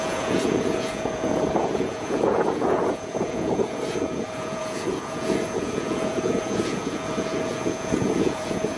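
Jet airliner engines running at the airfield: a steady whine over an uneven, swelling low rumble.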